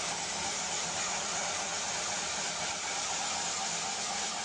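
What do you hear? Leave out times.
Belt-driven, electric-motor workshop machinery working steel rod stock runs steadily, giving a continuous whirring hiss over a steady hum.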